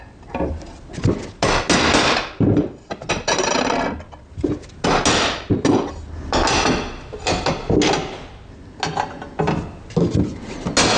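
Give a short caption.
Hammer striking a steel punch to drive the ground-down rivets out of a stock BMW K75 brake rotor. Many sharp metal strikes with a short ring after each come in irregular runs, with brief pauses between them.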